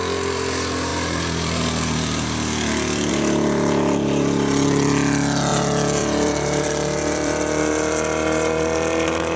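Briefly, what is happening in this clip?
Dwarf race car's motorcycle engine running hard around the track.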